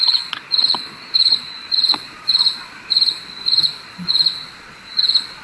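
Cricket chirping steadily, about two chirps a second, each chirp a quick trill of several pulses.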